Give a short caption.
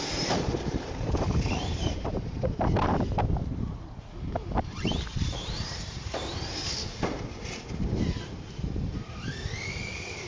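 Electric RC car running on 4S power.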